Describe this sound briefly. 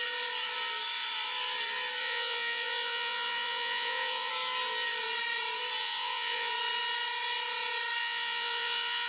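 Small coaxial-rotor copter hovering, its motors and two stacked rotors whining steadily at a nearly constant pitch that wavers slightly as it corrects its attitude.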